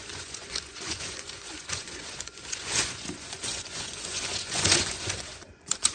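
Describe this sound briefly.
Dry cotton stalks rustling and crackling as an armful is crammed into a clay tandoor and set alight, the crackle growing denser as the fuel catches.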